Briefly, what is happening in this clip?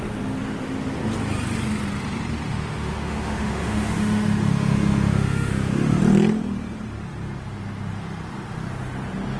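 Road traffic on a city street: cars and motorbikes go by one after another, each engine swelling and fading.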